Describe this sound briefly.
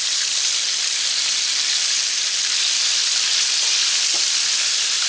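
Breaded flounder frying in hot oil in a cast iron skillet.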